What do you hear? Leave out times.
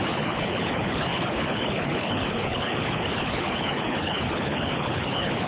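Flash-flood torrent of muddy water rushing down a street, a steady rushing noise with no let-up.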